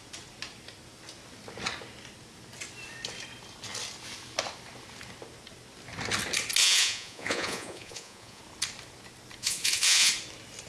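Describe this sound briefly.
Zip ties being cinched around ladder-line wire spacers, with the clicking of an all-metal zip tie gun tightening them and snipping off the tails, amid scattered handling clicks. Three louder ratcheting pulls stand out.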